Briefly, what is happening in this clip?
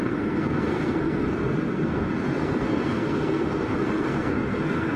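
Steady rush of airflow heard from a camera riding on a Lo100 model glider in flight, with a steady drone underneath.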